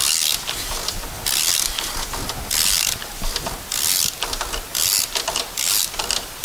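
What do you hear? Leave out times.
Ratchet wrench with a 27 mm socket unscrewing a cartridge oil-filter cap.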